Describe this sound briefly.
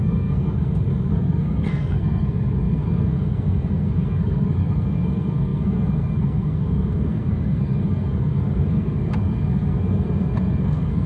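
Steady low rumble inside the cabin of an Embraer 195 airliner, its engines and airflow running through final approach and onto the runway.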